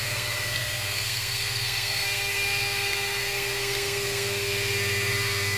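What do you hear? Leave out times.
CNC vertical mill machining an aluminium boxway bar under flood coolant.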